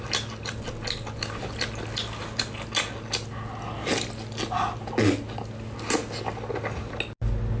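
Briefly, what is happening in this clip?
Close-up eating sounds: wet chewing, smacking and slurping of sauce-covered octopus and braised pork, with many short sharp clicks.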